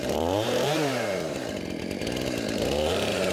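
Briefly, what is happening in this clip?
Stihl MS 271 Farm Boss 50cc two-stroke chainsaw coming on suddenly and revving up and down a few times.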